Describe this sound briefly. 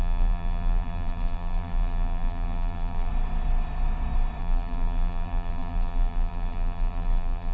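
John Deere 3420 telehandler's diesel engine running steadily at a constant speed, with a loud, even drone and a steady whine above it.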